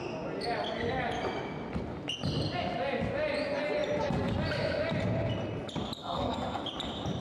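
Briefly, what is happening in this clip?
Basketball bouncing on a gym floor during a game.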